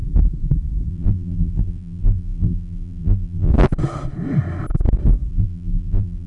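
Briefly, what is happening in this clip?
A person's heartbeat picked up through a stethoscope chest piece pressed to the left side of the chest: a steady, regular beat over a low, muffled hum.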